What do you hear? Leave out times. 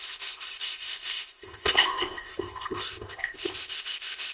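Scattered clinks and drips as the wet knife is handled over a bowl of water.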